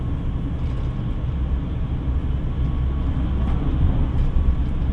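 JR Shikoku 8000 series electric express train running at speed, heard from inside the passenger car as a steady low rumble with a few faint clicks.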